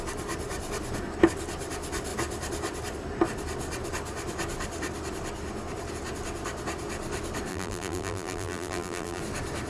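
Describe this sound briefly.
Colored pencil shading on drawing paper: the pencil rubs steadily back and forth over the paper, with sharp little ticks now and then, most of them in the first two-thirds.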